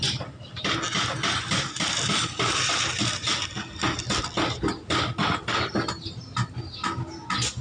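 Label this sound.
clicks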